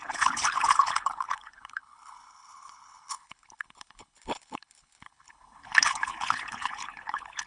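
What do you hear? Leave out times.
A scuba diver breathing through a regulator underwater.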